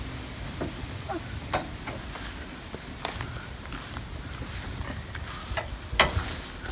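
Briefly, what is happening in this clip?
Occasional short clicks and knocks from the control levers of a dead John Deere 450C crawler dozer being pushed and pulled, the engine silent, over a low steady rumble.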